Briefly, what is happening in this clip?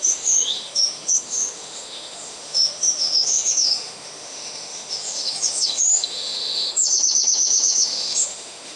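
Songbirds singing.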